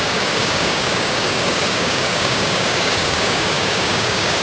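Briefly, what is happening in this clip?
Fast-flowing river water rushing steadily, an even, unbroken wash of noise.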